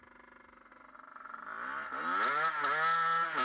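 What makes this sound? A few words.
dirt bike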